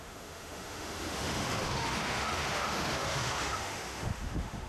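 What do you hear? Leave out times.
Stadler FLIRT electric multiple unit passing close by at speed.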